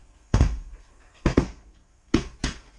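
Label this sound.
punching bag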